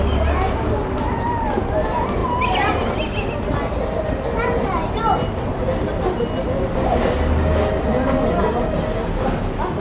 Katasekaigan, Fujisawa-shi, Kanagawa-ken, Japonia - Enoshima station
A sunny sunday next to the Enoshima train station, a beloved weekend refuge for all of Tokyo.
Fujisawa-shi, Kanagawa-ken, Japan, 15 March